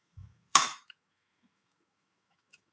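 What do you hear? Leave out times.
Eating with a metal fork and spoon: clusters of short, sharp clinks and scrapes of cutlery against each other and the plate, with quiet gaps between.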